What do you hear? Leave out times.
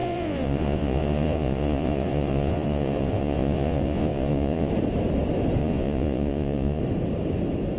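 Electric brushless motor and propeller of an FPV Maxi Swift flying wing whining at a steady pitch.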